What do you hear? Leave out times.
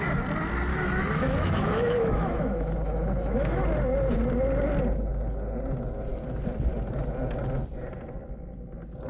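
Electric motor and gear drivetrain of a 1/10-scale RC rock crawler whining, its pitch rising and falling with the throttle.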